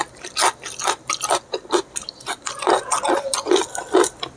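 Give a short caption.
Close-miked chewing of a hand-eaten meal of spicy squid and rice.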